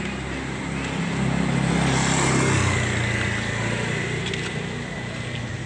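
A motor vehicle's engine running, swelling to its loudest about two seconds in and then fading, over a steady low hum.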